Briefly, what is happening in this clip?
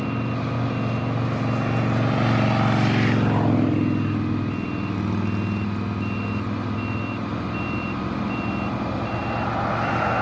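Volvo excavator's diesel engine running steadily as it holds a load on its boom, with a steady run of high, evenly spaced warning beeps.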